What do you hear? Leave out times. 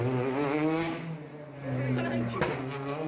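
Rally car engine revving hard, its pitch climbing and dropping over and over as it accelerates, shifts and brakes around a tight asphalt stage.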